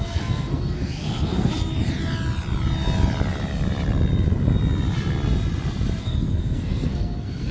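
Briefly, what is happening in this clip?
Radio-controlled model helicopter flying manoeuvres at a distance, its rotor and motor whine sliding up and down in pitch over and over as it moves about the sky, over a steady low rumble.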